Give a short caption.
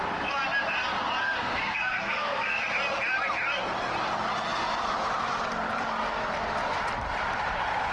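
A field of Ford Crown Victoria V8 race cars running flat out on a dirt oval, a steady loud drone of engines rising and falling in pitch as cars accelerate and pass.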